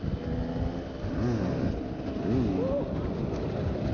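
Enduro dirt bike engine running at a steady idle, with a couple of brief rises and falls in pitch in the middle.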